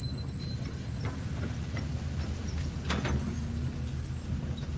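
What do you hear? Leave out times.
Radio-controlled toy excavator's electric motors and gears humming steadily as it swings its boom and tips a bucket of sand into a toy dump truck. Scattered sharp clicks run through it.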